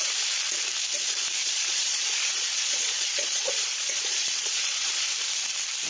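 Onion and tomato sizzling steadily in oil in a wok over low heat, with a metal spatula scraping and stirring against the pan now and then.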